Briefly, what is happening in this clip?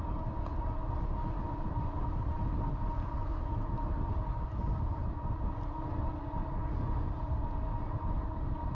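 Wind buffeting the microphone of a bike moving along a paved path, a heavy rumbling rush, with a steady whine underneath.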